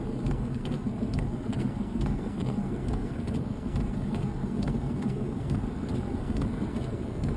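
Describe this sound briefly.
Toyota Hilux pickup crawling through a flooded river in four-wheel low, heard from inside the cab: the engine runs at low revs under a steady, dense low rumble, with frequent small knocks and clicks throughout.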